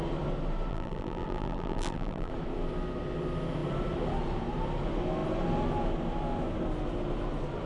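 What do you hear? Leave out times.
Kubota M5-91 tractor's four-cylinder turbo-diesel engine running under load while pushing snow, its speed rising and falling.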